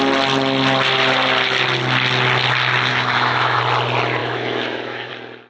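Twin-engine propeller plane's piston engines running as it rolls down the runway, a steady propeller drone with a rushing noise. It swells about a second in, then gradually fades, and cuts off abruptly near the end.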